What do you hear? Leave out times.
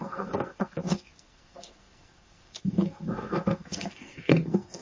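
Light, scattered clicks, taps and rustling as small parts are handled and fitted by hand against a wooden box, with a few soft knocks of wood and plastic.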